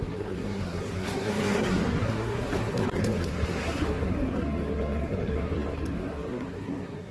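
Onboard sound of a vehicle's engine running at cruising speed over a steady low rumble of road and wind noise. Its pitch rises a little midway and eases off near the end.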